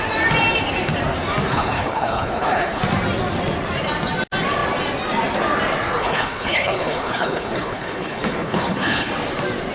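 Basketball dribbled on a hardwood gym floor, amid the voices of spectators and players in the gym. The sound cuts out completely for a moment at the start and again about four and a half seconds in.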